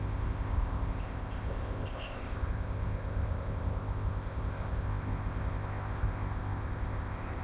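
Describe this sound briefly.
Steady low rumble of heavy road traffic.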